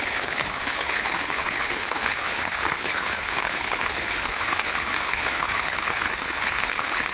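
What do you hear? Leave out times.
Steady rain falling on garden plants, an even hiss.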